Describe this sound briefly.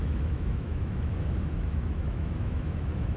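Steady low rumble with no clear rhythm or pitch.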